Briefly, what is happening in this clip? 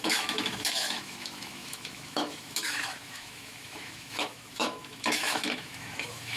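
Chicken adobo frying in a thick sauce in an aluminium wok, sizzling steadily while a spatula stirs it, with irregular sharp clicks and scrapes of the utensil against the pan.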